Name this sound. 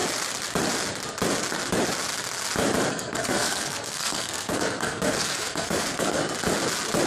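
fireworks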